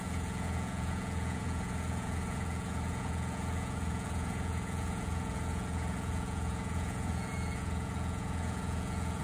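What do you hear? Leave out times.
An engine idling steadily with an even low pulse.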